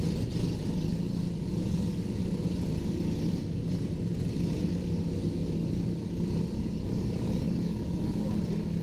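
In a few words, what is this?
kart engine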